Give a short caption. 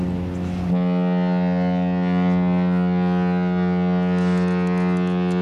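Cruise ship Mein Schiff 6's horn.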